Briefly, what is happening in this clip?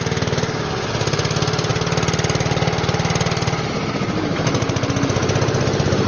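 Motor of a small open passenger boat running steadily under way, with a strong low hum.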